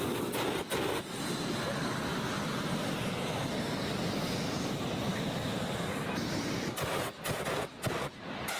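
Hot air balloon propane burner firing with a loud, steady roar that breaks into short, uneven blasts near the end.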